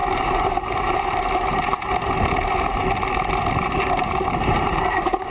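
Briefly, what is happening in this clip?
Mountain bike descending a dirt singletrack, recorded by a camera riding on the bike or helmet. A steady, loud rush of wind on the microphone and rolling noise continues throughout, with frequent small knocks and rattles from bumps in the trail.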